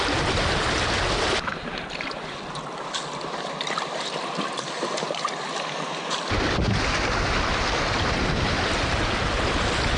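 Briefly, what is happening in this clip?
Fast river water rushing and splashing around a packraft running choppy riffles, mixed with wind buffeting the microphone.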